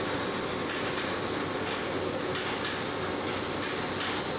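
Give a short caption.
Plastic extrusion line running.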